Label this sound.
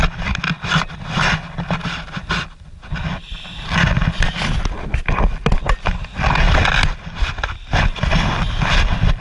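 camera handling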